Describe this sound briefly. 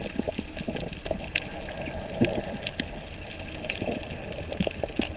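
Underwater sound picked up through an action camera's waterproof housing.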